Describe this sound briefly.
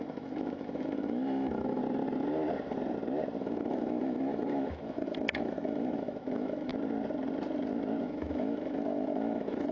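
Husqvarna TE 300 enduro motorcycle's engine running under fairly steady throttle while riding off-road.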